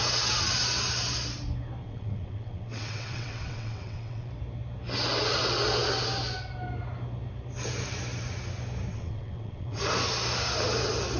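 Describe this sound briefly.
Alternate nostril breathing.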